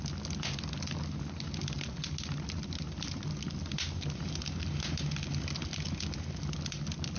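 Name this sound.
fire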